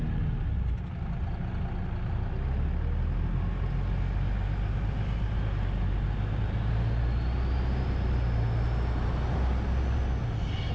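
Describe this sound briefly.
Diesel engine of a MAN Lion's City GL articulated bus running, heard from outside the bus.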